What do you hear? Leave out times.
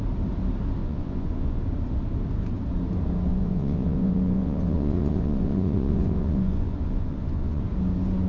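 Ford Ranger Raptor's engine and exhaust under way in Baja mode.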